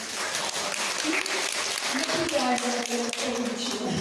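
Audience applauding at the end of a speech, with voices talking over the clapping in the second half.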